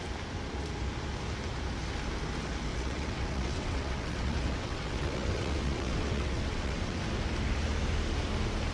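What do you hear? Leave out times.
Steady street ambience on a wet city road: a low rumble of distant traffic under an even hiss, with no distinct events standing out.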